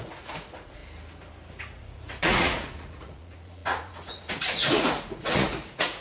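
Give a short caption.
A car engine running at idle.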